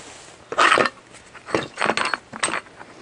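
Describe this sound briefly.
Short, irregular metal clinks and knocks, about seven in all, from a metal bar pushed and levered against a polyurethane-filled engine mount's steel bracket and stud.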